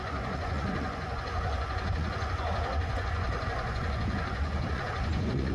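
Fire engine's diesel engine idling with a steady low rumble. The engine is a 2020 Spartan ERV MetroStar pumper's.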